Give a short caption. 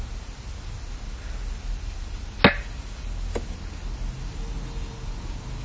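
Xiangqi replay software's move sound.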